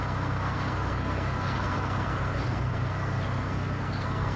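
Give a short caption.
Steady low mechanical hum from an unseen motor.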